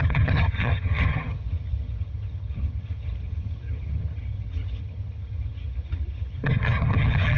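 Handling noise from a handheld action camera: cloth rubbing and knocking against the camera housing, loud for the first second or so and again near the end, with a quiet low rumble between.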